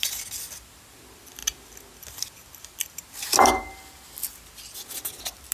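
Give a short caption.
Close handling of a plastic etching stencil being pressed and smoothed onto a mirror-polished steel hatchet head on a rubber mat: scattered light taps, rubs and crinkles.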